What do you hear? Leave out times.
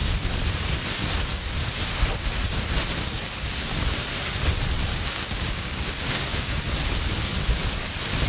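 A plastic bag being crumpled and handled without a break: dense, crackling crinkle at an even, fairly loud level, with irregular low bumps from the handling.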